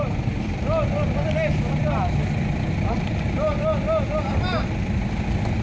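A vehicle engine running with a steady low rumble, under several people talking at once in the background.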